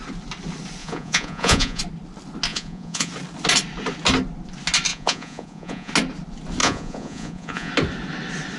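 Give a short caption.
Irregular sharp clicks and taps of a pannier rack's metal bolt and stay being handled and worked against a bicycle frame's mounting eyelet by hand, as the bolt is pushed in at an awkward angle.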